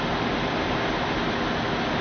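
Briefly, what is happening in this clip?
JR Kyushu 817 series electric multiple unit rolling through yard tracks, its wheels clattering over rail joints and points in irregular clicks.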